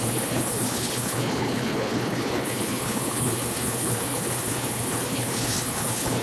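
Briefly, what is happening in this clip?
Shoe finishing machine running with a steady hum while its spinning sanding wheels grind the edge of a Vibram Ripple rubber sole; a harsh high hiss comes and goes several times as the sole is pressed to the wheel.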